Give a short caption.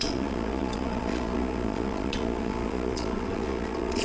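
Someone eating a crispy deep-fried kuih (kue kodok): a few small crunches and mouth clicks.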